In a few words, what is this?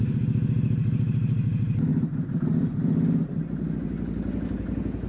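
ATV engine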